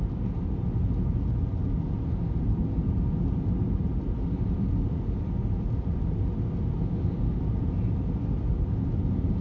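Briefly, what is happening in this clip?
A car cruising at a steady speed, heard from inside the cabin: low, even road noise of tyres on asphalt and the engine running, with no change in pace.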